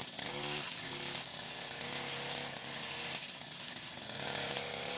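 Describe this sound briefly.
Backpack brush cutter's petrol engine running at high revs as it cuts through grass and weeds.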